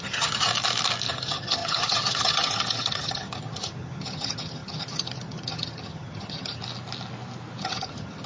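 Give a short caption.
An airsoft magazine being handled and reloaded with BBs.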